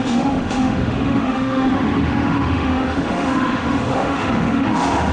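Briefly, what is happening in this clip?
A steady low mechanical hum with a constant droning tone, like a fan or air-handling unit running, with a few faint clicks and rustles of lifting straps being handled.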